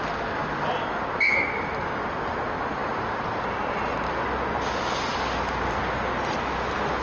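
Steady noise of an inline roller hockey game in play, skate wheels rolling on the rink floor, with one short, high whistle blast about one and a half seconds in.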